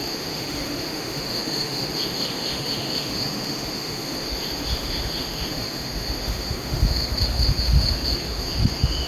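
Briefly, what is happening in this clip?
Insects trilling steadily at a high pitch.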